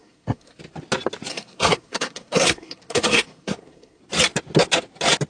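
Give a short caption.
Irregular metallic clinks, clacks and rattles of air-conditioner parts being handled during scrapping. They come in clusters with short pauses, and no power tool is running.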